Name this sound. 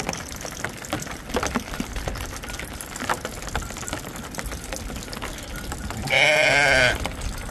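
sheep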